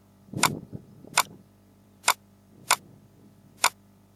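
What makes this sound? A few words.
computer mouse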